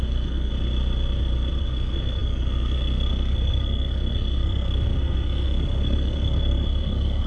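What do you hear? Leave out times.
Dirt bike engine running as it is ridden, under a heavy, steady low rumble.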